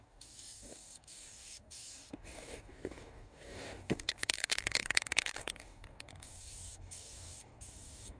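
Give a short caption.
Aerosol can of gray primer spray paint spraying in spurts.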